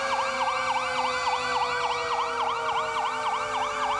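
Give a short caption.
Several fire truck sirens sounding at once, wailing up and down over each other.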